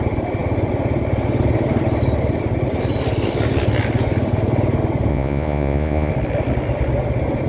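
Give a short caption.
Steady engine drone of a vehicle moving through city street traffic.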